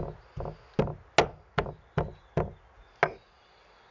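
A stone pestle pounding walnuts in a stone mortar: about eight dull knocks, two or three a second, stopping a little over three seconds in.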